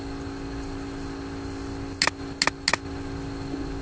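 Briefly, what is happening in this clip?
Computer mouse button clicks, about two dozen sharp clicks, some single and some in quick runs of two to four, over a steady low hum.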